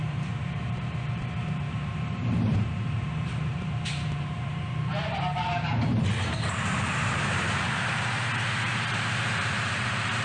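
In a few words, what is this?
generator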